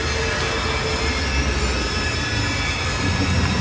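A steady low rumble with faint humming tones underneath, with no distinct knocks or changes.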